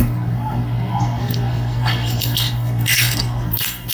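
Plastic water bottle being handled, with a short rustle and then two sharp clicks near the end as its screw cap is twisted open.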